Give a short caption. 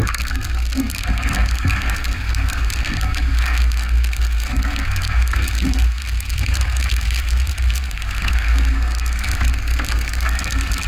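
Strong wind buffeting the boat-mounted camera's microphone as a loud, constant deep rumble, with water rushing and splashing along a 29er skiff's hull as it sails fast through chop.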